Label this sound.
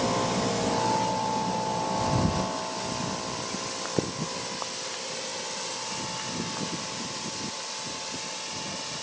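steam locomotive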